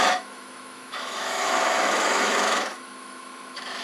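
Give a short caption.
Narrow pointed turning tool cutting into spinning wood on a lathe: three bursts of scraping hiss, the last one quieter and longer, with the lathe's motor hum steady in the short gaps where the tool comes off.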